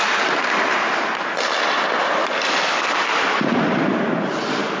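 Ice hockey drill on a rink: skate blades scraping the ice as the goaltender slides across the crease, broken by sharp, echoing cracks of sticks shooting pucks and pucks hitting the goalie's pads, about every second or two, the last crack near the end.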